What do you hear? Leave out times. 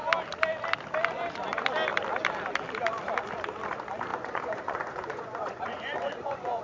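Several players' voices shouting and calling across an outdoor pitch, overlapping.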